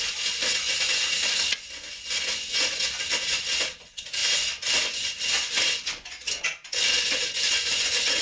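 Hand chain hoists clattering and ratcheting as a boat hull is hoisted and turned, in sped-up audio. A dense rushing noise gives way about one and a half seconds in to a run of quick rattles and clicks, and the rushing noise returns near the end.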